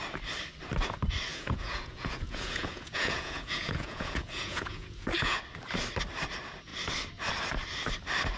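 Quick, uneven footfalls of a runner descending bare rock slabs, with hard panting breath close to the head-mounted microphone.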